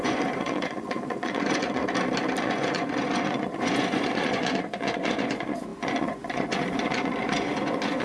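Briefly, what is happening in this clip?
Wooden yarn reel (haspel) being turned steadily, its wooden toothed wheel giving a continuous rapid clicking like a ratchet.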